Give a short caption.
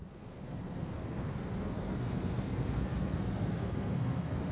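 Wind buffeting an outdoor microphone.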